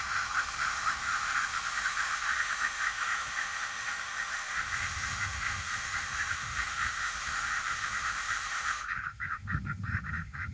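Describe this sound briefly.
A group of ducks quacking over and over in short, irregular calls.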